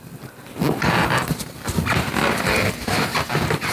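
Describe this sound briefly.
Close handling noise: a few light clicks.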